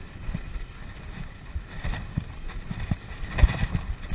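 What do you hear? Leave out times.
Wind buffeting and road rumble on a camera riding on a bicycle during a race, with irregular knocks and thumps from bumps in the ride.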